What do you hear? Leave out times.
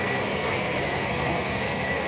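Steady background hum and hiss with a faint, high whine that wavers slowly in pitch, like machinery running somewhere in a workshop.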